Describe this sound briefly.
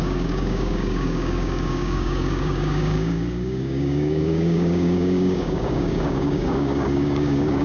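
Kawasaki Ninja H2's supercharged inline-four engine running under way. Its pitch holds steady.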